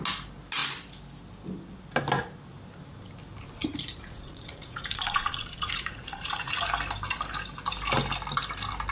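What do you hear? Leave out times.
Steeped rice-and-banana-peel liquid poured from a tin can through a plastic colander into a jug.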